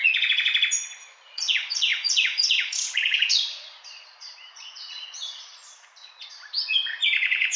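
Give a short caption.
Nightingale singing.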